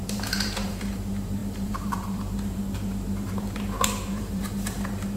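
Hard plastic toy robot being handled and turned over, giving scattered light plastic clicks and knocks, with a sharper click about four seconds in as fingers work at its battery cover. A steady low hum runs underneath.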